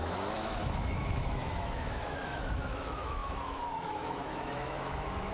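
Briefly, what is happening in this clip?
Motorcycle engine running as it rides slowly through an underground car park.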